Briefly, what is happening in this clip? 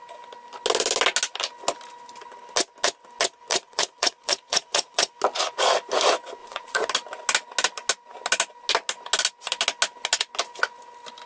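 Wooden beehive frame parts knocking and rubbing as they are fitted into an assembly jig.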